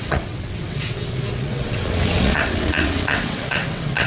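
Meat cleaver chopping boiled meat on a thick round wooden chopping board: a single chop about half a second in, then a steady run of chops, about two or three a second, from about two and a half seconds in.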